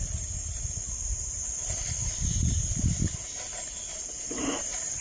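Steady high-pitched insect drone from the surrounding trees, over a low, uneven rumble of wind on the microphone. A brief rustle comes about four and a half seconds in.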